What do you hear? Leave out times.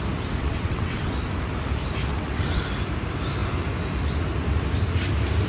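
Woodland ambience: a steady low rumble.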